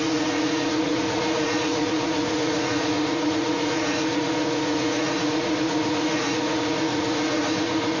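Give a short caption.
Bacci automatic copy lathe turning hickory wheel-spoke blanks: motors and cutter heads running with a steady hum of several fixed tones over the hiss of wood being cut.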